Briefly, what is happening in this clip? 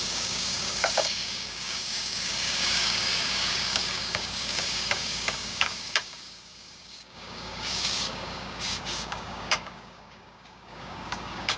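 Sharp metal clicks and taps of steel tools on a truck propeller shaft's universal-joint yoke as the cross joint's snap rings are worked into place. They sit over a loud rushing hiss that swells and fades several times.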